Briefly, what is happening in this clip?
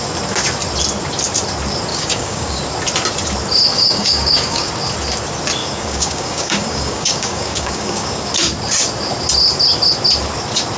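Crickets chirping in short, rapid trains at one steady high pitch, broken by a few sharp clicks and clacks.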